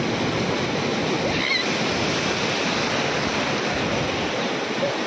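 Sea surf breaking and washing around in the shallows as a steady rush of water. A brief, faint high squeak comes about one and a half seconds in.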